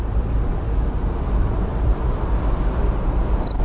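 Steady low rumble, joined about three and a half seconds in by short high chirps repeating evenly about two to three times a second.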